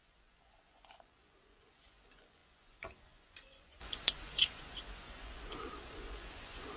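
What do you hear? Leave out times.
Small plastic scale-model kit parts handled and fitted together by hand: scattered clicks, taps and light scrapes of plastic.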